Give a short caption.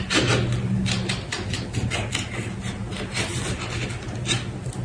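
Scissors snipping through thin cereal-box cardboard: a long run of faint, irregular snips.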